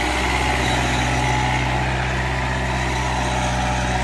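Kubota MU4501 tractor's four-cylinder diesel engine running steadily under load while pulling a plough through the soil. The driver says this plough loads the tractor more heavily, making the engine pull down.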